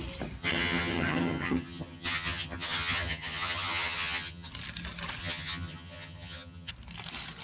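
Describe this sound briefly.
Rustling and crinkling of the paper headrest cover and hands shifting over skin and hair as a chiropractor positions a patient's head for a neck adjustment, with a few soft clicks.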